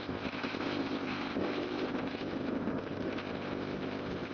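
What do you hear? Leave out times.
2015 Yamaha R3's 321 cc parallel-twin engine running hard under load, its note falling and rising several times through the corners, under heavy wind rush across the microphone.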